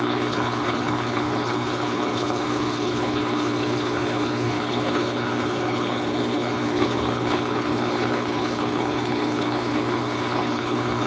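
GE all-tube AM clock radio putting out a steady buzzing hum with a hiss of static through its speaker: no station is coming in clearly on the weak evening AM band.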